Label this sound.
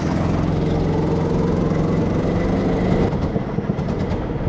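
go-kart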